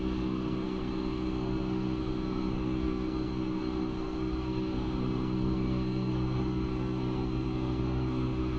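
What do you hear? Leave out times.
Boeing 757-200's turbofan engines running at climb power just after takeoff: a steady drone with several held low tones, heard inside the cabin beside the wing.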